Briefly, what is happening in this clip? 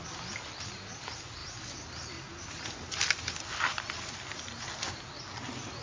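Outdoor ambience.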